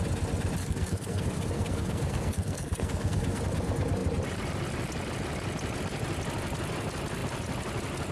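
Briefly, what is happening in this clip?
Vintage single-cylinder stationary engines running and chugging steadily.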